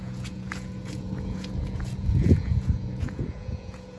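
Footsteps on wet asphalt, a run of short irregular steps with one heavier thud about two and a half seconds in, over a faint steady low hum.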